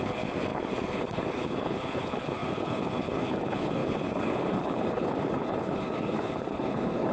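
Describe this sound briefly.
Homemade radio-controlled boat's motor running at high revs as the boat speeds across the water, a steady high whine that wavers in pitch now and then, over a hiss of water and wind.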